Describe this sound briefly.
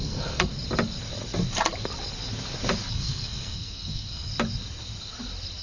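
Crickets and other night insects chirping steadily.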